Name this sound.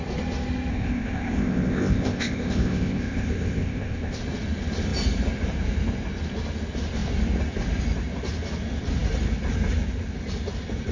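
train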